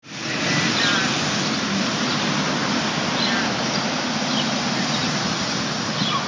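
Outdoor ambience: a steady background hiss and low hum with a few short, faint bird chirps, and a brief louder low burst near the end.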